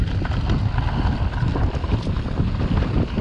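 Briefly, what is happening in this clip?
Wind rushing over the microphone of a camera riding on an enduro mountain bike as it descends a dirt trail, with tyre noise and frequent short knocks and rattles.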